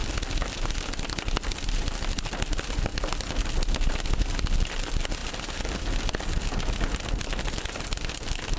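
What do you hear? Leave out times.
Rain pattering hard on a moving car's windshield and roof, mixed with tyre noise on wet pavement, heard from inside the car: a loud, dense, steady hiss of fine ticks.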